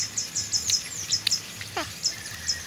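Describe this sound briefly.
Birds chirping in rapid, repeated high notes, over scattered crisp crunching clicks of someone chewing raw young mango.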